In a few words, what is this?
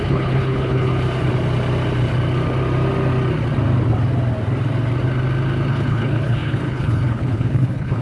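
ATV engine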